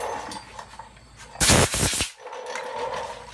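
Hand sanding strokes on body filler: a sanding block rasping back and forth along the car door's edge. About one and a half seconds in comes a loud, short rush of noise, the loudest sound here.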